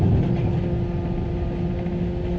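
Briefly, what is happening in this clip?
Tractor-drawn aerial ladder truck driving, heard from inside its rear tiller cab: a steady low rumble of engine, driveline and road.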